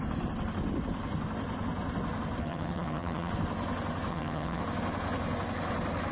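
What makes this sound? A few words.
power tiller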